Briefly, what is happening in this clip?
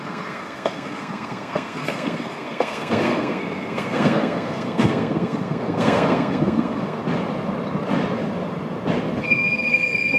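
ZSSK class 813 diesel railcar unit passing, with its running rumble and wheels clicking over rail joints.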